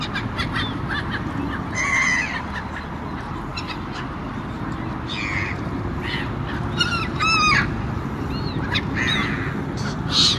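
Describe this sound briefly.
Gulls calling over the water in many short, repeated squawks, some loud, scattered throughout.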